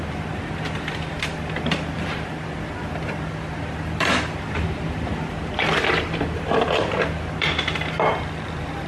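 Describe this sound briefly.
Kitchenware handled on an espresso machine and counter: a ceramic cup and metal coffee parts set down and fitted, giving scattered knocks and clinks, the loudest late on, over a faint steady low hum.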